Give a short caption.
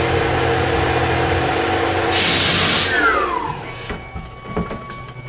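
Tormach PCNC 1100 CNC mill running, its spindle giving a steady hum and whine as the tool works an aluminum part.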